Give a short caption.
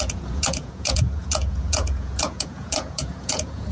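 Thumb-lever pump oil can being worked.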